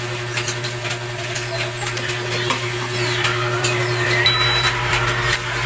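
Small clicks and rustles of plastic rice-cooker parts and a power cord being handled, over a steady low hum.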